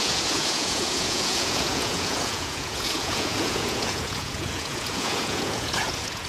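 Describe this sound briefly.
Small lake waves washing and lapping at the shoreline.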